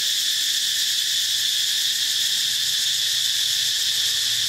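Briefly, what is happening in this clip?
Insect chorus in a forest: a continuous high-pitched drone at two steady pitches, the higher one louder.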